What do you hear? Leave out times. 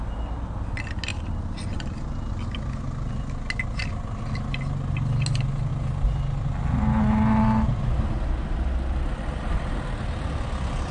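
Street background sound: a vehicle engine running close by, with scattered clicks and knocks.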